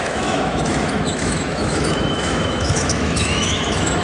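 Arena sound from a basketball game: a ball being dribbled on the hardwood court over steady crowd noise, with brief high sneaker squeaks about halfway through.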